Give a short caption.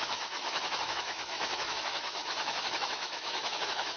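Drilling mud blasting out of the ground under pump pressure where a directional drill bit has broken through the surface: a loud, steady hiss with a fast, fine crackle running through it.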